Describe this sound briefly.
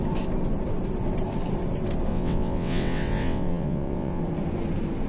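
Intercity bus driving on the highway, heard from inside the cab: a steady engine and road drone.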